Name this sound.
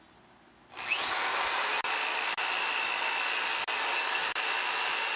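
electric drill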